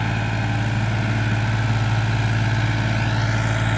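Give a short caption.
Farmtrac 45 tractor's diesel engine running steadily under load as it drags a tillage implement through the soil.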